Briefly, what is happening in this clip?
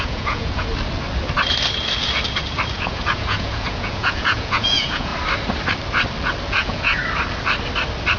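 A dog keeping a ball bouncing on its nose.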